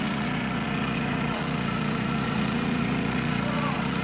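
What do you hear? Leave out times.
Small engine on a bowfishing boat running steadily at a constant idle, an even drone that never changes.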